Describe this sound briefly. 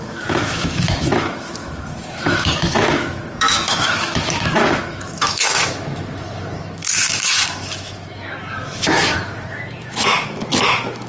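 A wire potato masher squashing boiled potato in a stainless-steel saucepan, with knocks against the pot.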